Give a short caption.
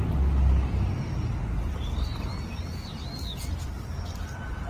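Outdoor garden ambience.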